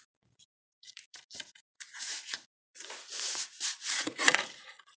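Handling a Blu-ray in its cardboard slipcover: a few light clicks, then cardboard rustling and scraping against the plastic case as the slipcover is slid off, with a louder clack near the end.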